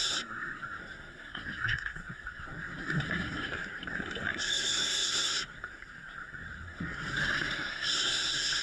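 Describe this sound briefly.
Scuba breathing heard underwater through the camera housing: a regular cycle of regulator hiss and bubbling.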